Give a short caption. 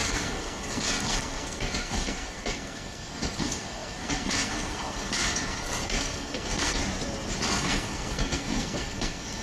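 Passenger train coaches rolling past along the platform, their wheels clunking and clicking irregularly over rail joints over a steady rumble as the train pulls out.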